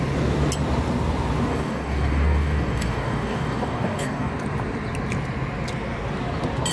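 A car passing on the street: a low rumble, loudest about one and a half to two and a half seconds in and then fading, with a few light clicks over it.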